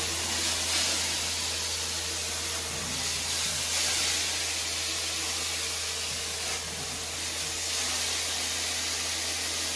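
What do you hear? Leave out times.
Hot-water carpet extraction wand spraying and vacuuming across carpet tiles: a steady rushing hiss of suction and spray over a constant low hum from the extractor.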